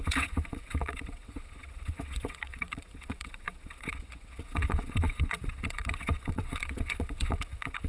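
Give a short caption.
Mountain bike rolling fast down a dirt and stony trail: tyres crunching over gravel and the bike rattling, with frequent sharp clicks and knocks. A low rumble of wind on the microphone runs underneath.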